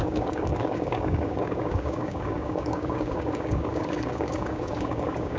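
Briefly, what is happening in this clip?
Pot of soup boiling: a steady bubbling with frequent small pops.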